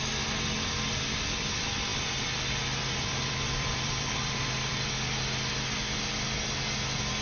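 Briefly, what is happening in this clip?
Sawmill band saw ripping lengthwise through a large teak log: the blade and motor run loud and steady, with a continuous low hum under the noise of the cut.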